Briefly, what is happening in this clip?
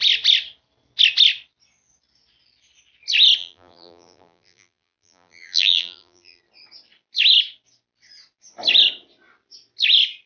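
Caged Asian pied starling (jalak suren) calling loudly again and again.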